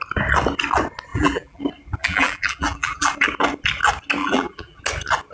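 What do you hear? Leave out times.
Close-up chewing of a man eating with his hand: wet mouth smacks and clicks of spicy meatballs and rice, with crisp bites of raw cucumber.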